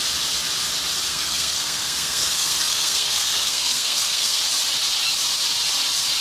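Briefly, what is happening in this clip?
Mini BOPP tape slitting-rewinding machine starting up and running.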